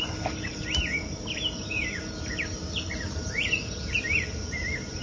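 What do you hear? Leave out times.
Outdoor ambience of small birds chirping again and again over a steady high insect buzz.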